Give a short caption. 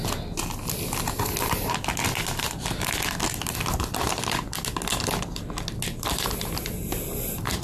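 Thin clear plastic bag crinkling and crackling as hands handle it, open it and pull out a flat printed sheet.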